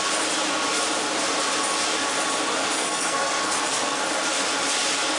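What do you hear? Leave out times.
Wire coiling machine running steadily, laying wire into a caged coil: a loud, even mechanical noise with a few faint steady tones running through it.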